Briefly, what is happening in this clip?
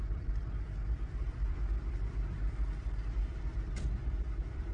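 Car driving, heard from inside the cabin: a steady low rumble of engine and tyres on the road.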